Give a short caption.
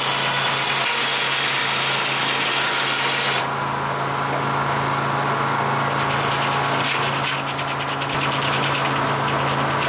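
Detroit Diesel engine running a Frick circular sawmill while the blade rips through a log.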